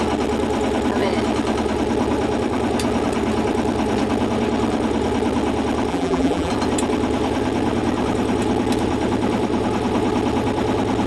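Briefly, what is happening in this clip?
Sailboat's engine running steadily with a fast, even pulsing beat.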